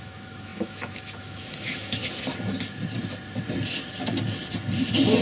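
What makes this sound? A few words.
paintbrush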